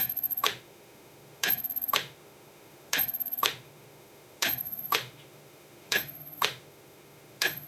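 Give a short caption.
A linear actuator on a test rig pressing and releasing the trigger of a Storch HotKnife 250 hot knife over and over.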